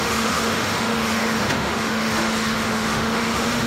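Heavy diesel engines of Hitachi Zaxis hydraulic excavators running steadily at working speed as they dig and load, a constant loud hum with no change in pitch.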